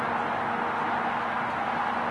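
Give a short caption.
Steady highway traffic: tyre noise from cars and tractor-trailers, with a faint steady engine hum underneath.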